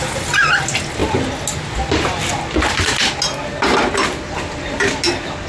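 Pots, lids and kitchen utensils clattering: a string of irregular clinks and knocks, the loudest about halfway through.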